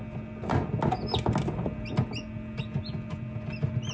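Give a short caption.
Newly hatched chicks peeping inside an egg incubator.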